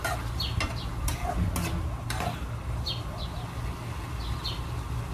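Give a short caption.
Chicken pieces sizzling as they sear in an aluminium pan.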